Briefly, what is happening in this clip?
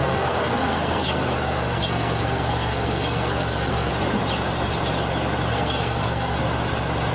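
Vehicle engine idling with a steady hum.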